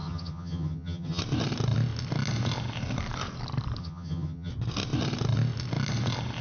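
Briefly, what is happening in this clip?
Looped soundtrack texture.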